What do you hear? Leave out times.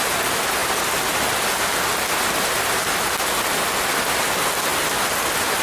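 Steady rain falling: an even hiss with an occasional single drop ticking a little louder.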